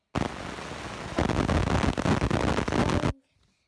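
Loud scraping, rustling handling noise as the phone is moved and its microphone rubs against fabric or fingers. It starts suddenly, gets louder about halfway through, and cuts off suddenly just after three seconds in.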